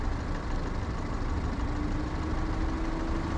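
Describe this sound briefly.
Street traffic with passing vehicles.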